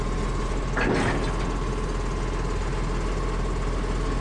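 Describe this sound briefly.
Tractor diesel engine running steadily at low speed while it pushes a combine header trailer, with a few sharp metallic clanks from the trailer and ramps.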